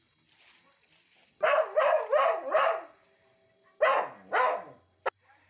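Animal calls, loud and short: a run of four quick calls, a pause of about a second, then two more, followed by a single short sharp click.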